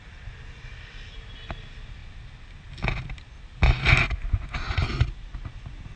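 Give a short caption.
Steady low rumble of outdoor city traffic noise.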